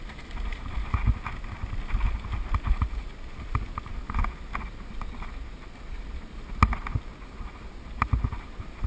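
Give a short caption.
Mountain bike rolling over a rough gravel track, heard through its handlebar-mounted camera.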